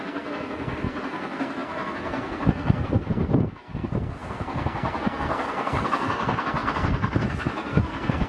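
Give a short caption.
Harzer Schmalspurbahn narrow-gauge steam locomotive working uphill toward the Brocken, its exhaust a rapid, continuous chuffing that grows a little louder as it approaches.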